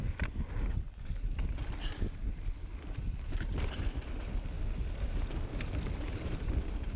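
Heavy wind noise buffeting a rider-mounted camera microphone during a mountain-bike descent, with a steady rumble and occasional sharp knocks and rattles from the bike over rough trail.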